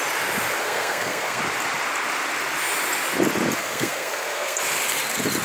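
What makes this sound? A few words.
rustling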